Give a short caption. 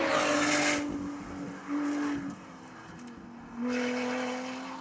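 Supercharged V6 engine of a Lotus Exige rally car under hard acceleration.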